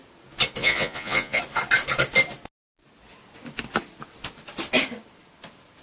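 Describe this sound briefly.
Handling noise.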